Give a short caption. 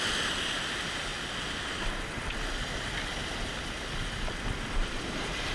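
Ocean waves washing and foaming over a rocky shore ledge.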